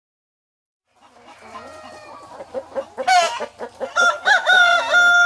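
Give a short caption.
Domestic roosters crowing several times.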